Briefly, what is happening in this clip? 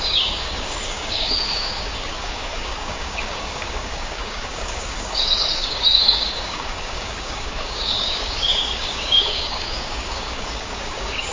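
Outdoor ambience: a steady hiss with birds chirping in short, scattered calls throughout.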